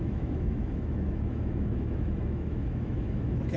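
Steady low rumble of car-cabin noise from the car's engine and road, heard from inside the car.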